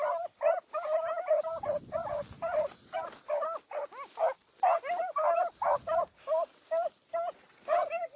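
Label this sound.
dog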